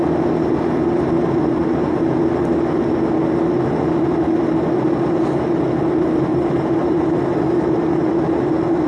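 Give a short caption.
Boeing 737 cabin noise in flight: a steady turbofan engine drone with a strong low hum over rushing airflow, unchanging throughout.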